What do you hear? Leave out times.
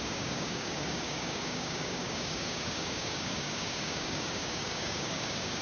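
Niagara Cave's 62-foot underground waterfall pouring down a rock chute in the cave: a loud, steady rush of water.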